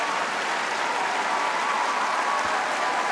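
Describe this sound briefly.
Large audience in a concert hall applauding steadily, with a few cheers.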